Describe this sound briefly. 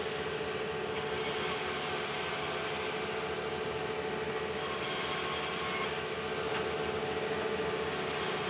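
Sawmill band saw running with a steady hum while its blade cuts through a log that is being pushed through by hand.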